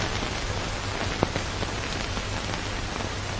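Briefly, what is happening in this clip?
Steady static hiss over a low hum, with faint scattered crackling clicks.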